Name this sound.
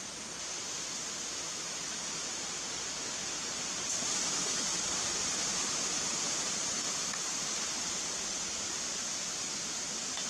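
stream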